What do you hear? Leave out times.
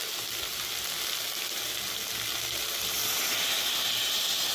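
Shredded chicken frying in a kadai, sizzling steadily.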